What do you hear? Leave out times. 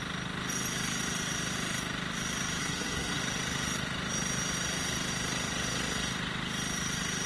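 A loud, steady buzzing drone with a low hum underneath and several high, steady whining tones.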